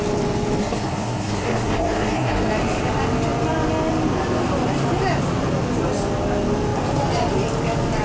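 Moving bus heard from inside the cabin: steady engine and road rumble, with indistinct passenger chatter over it.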